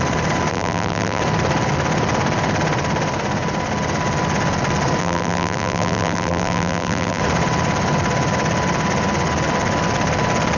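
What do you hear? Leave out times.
Steady drone of aircraft in flight.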